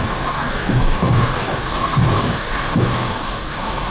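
Four dull thumps and knocks as an adult climbs into a fibreglass school-bus kiddie ride, feet landing in its footwell and body bumping against the shell, with a tight squeeze to get in.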